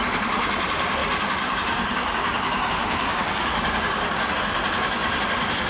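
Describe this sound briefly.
Peppercorn A1 Pacific steam locomotive 60163 Tornado approaching with its train, growing steadily louder.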